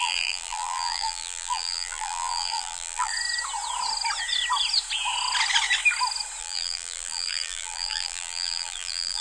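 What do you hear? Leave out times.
A chorus of several wild birds calling at once.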